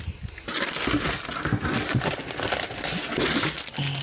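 Clear plastic bags of model-kit runners crinkling and rustling as they are handled, with a sharp knock about three and a half seconds in.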